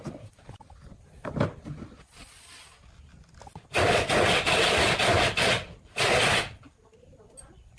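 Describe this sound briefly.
Wood lathe running with a tool cutting the spinning wood, a steady noise with a faint whine that falls in pitch as it slows.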